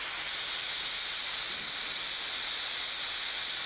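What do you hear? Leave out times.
Steady rushing hiss of a Boeing 787 flight deck in climb, holding at an even level throughout.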